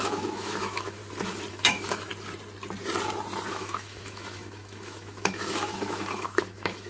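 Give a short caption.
Beef mince and diced potatoes sizzling as they fry in oil in a steel pot, while a plastic spatula stirs and scrapes them around in repeated strokes, with a few sharp clicks of the spatula against the pot.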